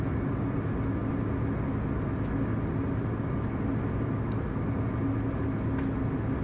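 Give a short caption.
Steady drone inside the cabin of an Embraer E175 regional jet: its twin CF34 turbofans and rushing air, with a couple of constant low hums under the even noise.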